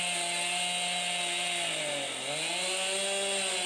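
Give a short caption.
Chainsaw cutting through a pine trunk, the engine pitch sagging and recovering again and again as the chain bites into the wood.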